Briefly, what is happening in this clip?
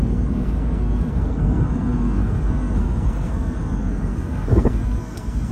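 Car on the move, heard from inside the cabin: a loud, steady rush of road and wind noise that cuts in suddenly.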